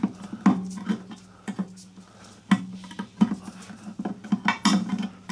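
Leatherman ARC multitool's lever-style can opener, freshly sharpened with a Dremel, punching and levering its way around a tin can lid: irregular sharp metallic clicks and crunches, several a second, the loudest about half a second in and about four and a half seconds in. The blade is cutting the lid well.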